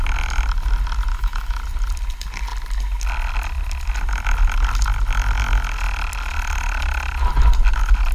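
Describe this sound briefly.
Muffled low rumble of water moving past an underwater camera in its housing.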